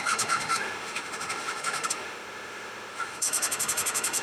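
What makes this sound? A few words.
finger rubbing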